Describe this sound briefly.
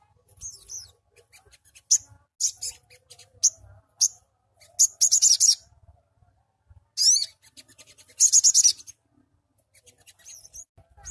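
Sunbird singing: rapid, high, buzzy trilling phrases that start and stop with short silences between them.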